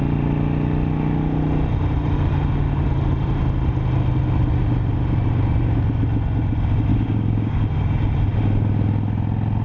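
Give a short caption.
Harley-Davidson Iron 883's air-cooled 883 cc V-twin engine running steadily under way on the road.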